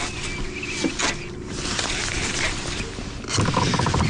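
Kayak's electric motor humming steadily, with scattered clicks and knocks. A louder, rougher rumble comes in near the end.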